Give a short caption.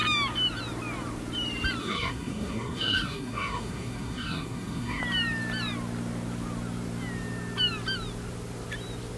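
Birds calling over and over in short, sliding calls.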